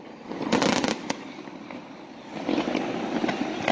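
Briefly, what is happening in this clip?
Aerial firework shells bursting in a rapid, irregular run of sharp bangs.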